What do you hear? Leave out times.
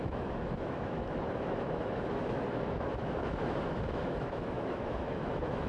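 Steady wind rush and road noise from a motorcycle riding at an even cruising speed, picked up by a microphone on the bike.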